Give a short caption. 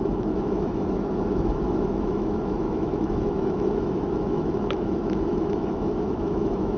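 Steady cabin drone of a Boeing 737-300 taxiing after landing, its CFM56 engines turning at low power.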